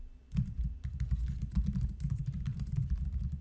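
Typing on a computer keyboard: a quick, steady run of key clicks as a file name is typed in.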